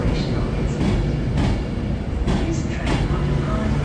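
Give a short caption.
Class 390 Pendolino electric train arriving and running along the platform: a steady low rumble with wheels clicking over rail joints, and a thin whine that comes and goes.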